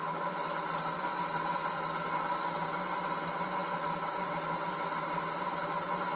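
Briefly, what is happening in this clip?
Bridgeport milling machine running steadily as its coolant-flooded end mill takes a 50-thousandths-deep cut across a steel-fixtured workpiece, an even machine hum with a steady whine.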